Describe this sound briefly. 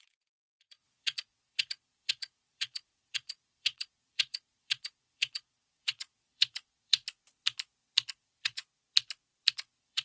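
Fast typing on a mechanical keyboard with Kailh BOX Night Firefly clicky switches, GMK ABS keycaps, an FR4 plate and an aluminum case: a dense run of sharp clicks.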